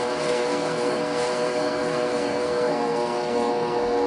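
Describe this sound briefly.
Electric stand mixer running steadily at a constant speed, its motor giving a steady hum with an even whine as the beaters churn thick cake batter in the bowl.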